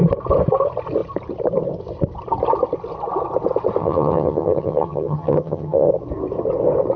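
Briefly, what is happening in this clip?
Underwater pool sound heard through a waterproof camera held below the surface: muffled gurgling and dense crackling of water and bubbles stirred by a swimmer, with a few sharper clicks.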